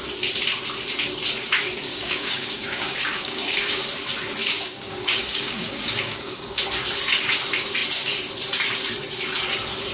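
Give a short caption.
Overhead shower running, its spray falling on a person and splashing into the shower tray: a steady hiss broken by uneven splashes, with a faint steady hum underneath.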